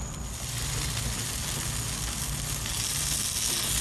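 Marinated chicken tikka sizzling on a hot barbecue grill grate: a steady hiss that grows louder about half a second in.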